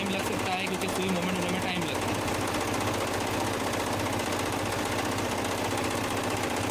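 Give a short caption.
Singer 8280 household sewing machine running at a steady speed, sewing a dense decorative pattern stitch at a very short stitch length.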